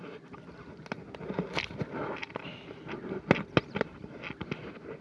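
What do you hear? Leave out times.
A run of sharp, irregular clicks and knocks.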